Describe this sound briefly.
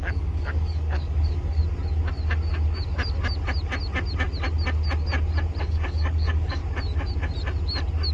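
Ducklings peeping inside a storm drain.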